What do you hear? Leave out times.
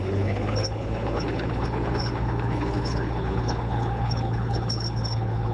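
Komatsu crawler bulldozer's diesel engine running hard as it pushes gravel.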